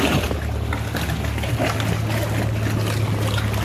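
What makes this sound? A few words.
canoe paddle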